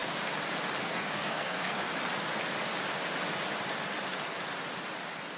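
Steady rain-like hiss of noise from the background soundtrack, with no tune. It fades away near the end.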